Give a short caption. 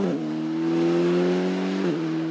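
Renault Alpine A110 race car's turbocharged four-cylinder engine accelerating hard. Its revs climb and cut back at each upshift through several gears.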